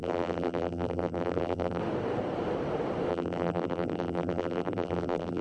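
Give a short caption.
Steady rushing noise inside an airliner cabin in flight, even and unbroken.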